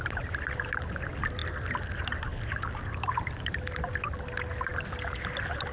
water dripping, flowing sound in the coal relic.
Zoom H6 with Aquarian H2a hydrophone.
臺灣